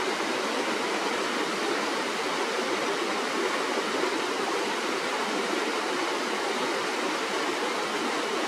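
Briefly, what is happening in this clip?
Shallow stream flowing over its bed, a steady, even rush of water with no break.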